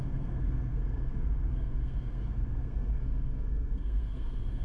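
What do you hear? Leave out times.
Car engine and road rumble of a vehicle driving slowly down a street.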